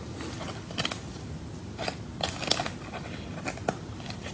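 A few faint, crisp clicks and crinkles from a clear plastic card sleeve and a trading card being handled in gloved hands.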